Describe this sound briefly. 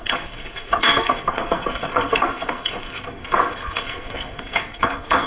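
A metal spoon stirring a thick, sticky marinade in a ceramic baking dish, scraping and clinking against the bottom and sides over and over, with a few sharper knocks.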